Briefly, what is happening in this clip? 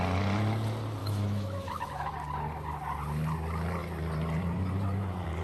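Scania truck tractor's diesel engine revving up and down as the truck spins doughnuts, its rear tyres skidding through loose dirt.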